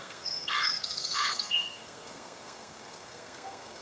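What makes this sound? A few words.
songbird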